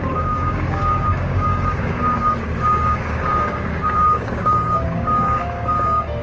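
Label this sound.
reversing alarm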